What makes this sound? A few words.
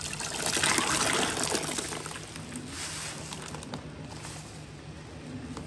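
pouring liquid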